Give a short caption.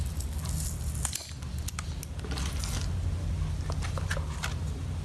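Cardboard photocard mailers and clear plastic photocard sleeves handled and opened by hand: scattered crinkles, scrapes and small clicks over a steady low hum.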